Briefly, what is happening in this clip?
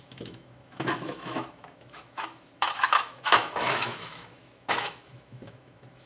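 Handling noises.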